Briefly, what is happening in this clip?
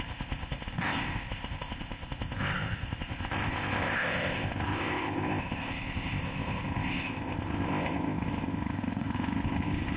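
Yamaha YZ426F single-cylinder four-stroke dirt bike engine running under way, the revs rising and falling with the throttle.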